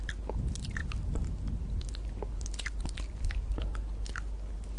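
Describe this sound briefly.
Rapid, irregular clicks and taps of typing on a phone's touchscreen keyboard, over a steady low hum.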